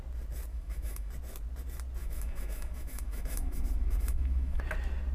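Small plastic model kit parts handled and fitted over a cutting mat: a run of light clicks and scratches that thins out after about four seconds, with a couple of sharper clicks near the end. A low steady hum runs underneath.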